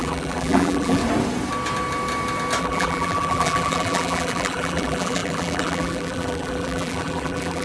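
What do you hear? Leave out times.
Hydraulic baler running steadily, its motor and pump giving a level hum.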